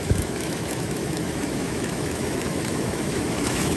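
Thin plastic bag rustling and crinkling as hands open it to take out a small fish, a steady hiss with one low thump a fraction of a second in.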